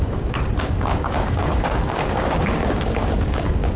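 Scattered handclaps from a small group, irregular sharp claps starting about half a second in and dying away near the end, over a steady low hall hum.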